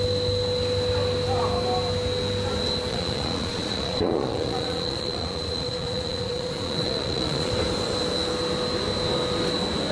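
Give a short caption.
PVC blown-film extrusion machine running: a steady mechanical drone carrying a constant high whine and a lower steady hum.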